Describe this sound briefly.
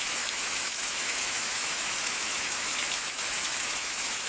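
Steady rain falling on grass, bare earth and puddles: an even hiss full of small drop impacts.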